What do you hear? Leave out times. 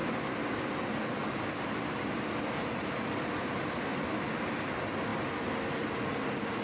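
Ten-colour rotogravure printing press running: a loud, steady rush of machine noise with a faint, even hum underneath.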